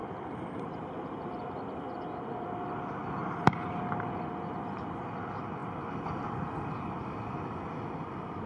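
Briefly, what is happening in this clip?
Steady aircraft engine noise.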